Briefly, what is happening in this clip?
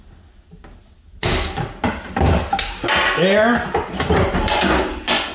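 Hands working plastic plumbing parts.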